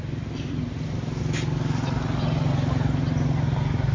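A motor vehicle engine running steadily, growing louder over the first couple of seconds, with a single sharp click about one and a half seconds in.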